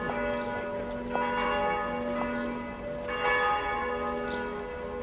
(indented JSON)
{
  "title": "noon bells in town hall square, Torun Poland",
  "date": "2011-04-07 12:00:00",
  "description": "numerous church bells in the Torun town hall square",
  "latitude": "53.01",
  "longitude": "18.60",
  "altitude": "56",
  "timezone": "Europe/Warsaw"
}